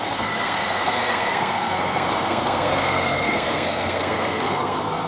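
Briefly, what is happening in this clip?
Electric 1/10 scale RC touring cars racing, their motors and drivetrains whining over a steady hiss of tyres on asphalt.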